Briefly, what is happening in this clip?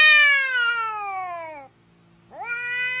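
A domestic cat meowing in long, drawn-out calls.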